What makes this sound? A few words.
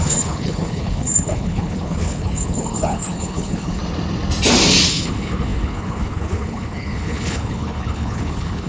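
school bus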